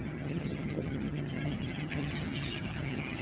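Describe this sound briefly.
A flock of seabirds calling at once, a dense chatter of squawks over a steady low rush of wind and water.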